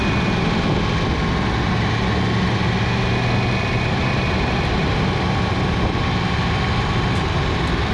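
Motorcycle engine running steadily while riding at an even pace, with wind rushing over the microphone.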